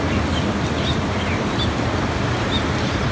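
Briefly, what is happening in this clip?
Birds chirping in short, scattered calls.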